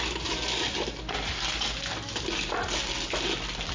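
Plastic-wrapped biscotti crinkling as they are taken from a cardboard box and dropped into a tall glass jar, with a couple of sharp knocks against the glass.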